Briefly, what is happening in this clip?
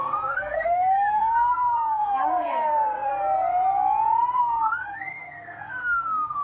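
Sirens of a convoy of fire vehicles passing, several wailing at once so that their slowly rising and falling pitches cross.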